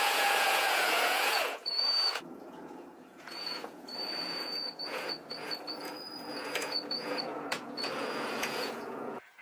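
Power drill boring a twist bit through a thin piece of oak. The motor runs steadily at speed, then winds down about one and a half seconds in. After that comes quieter, slower drilling with an intermittent high whine as the bit breaks through the back of the wood, stopping shortly before the end.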